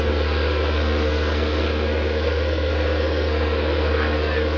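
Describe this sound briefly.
Long-tail boat's engine running steadily under way, heard from aboard: one even drone that holds its pitch, with a steady hiss above it.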